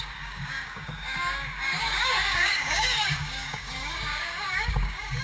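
Several 1/8-scale RC buggies racing, their motors rising and falling in pitch as they speed up and slow down around the track, with the loudest run-up about two to three seconds in.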